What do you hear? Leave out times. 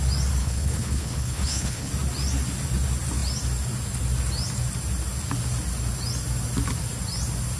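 Insects calling.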